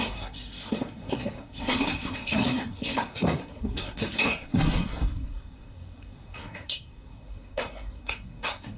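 An irregular clatter of knocks and clinks, like hard objects being handled, busy for the first half and then thinning to a few scattered clicks.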